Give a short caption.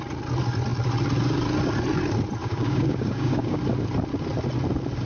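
Royal Enfield Himalayan's 411 cc single-cylinder engine running under way on a rough dirt track, with wind and chassis clatter.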